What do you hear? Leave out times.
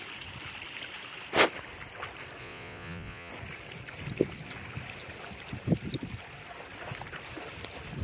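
A shallow creek trickling and gurgling over stones.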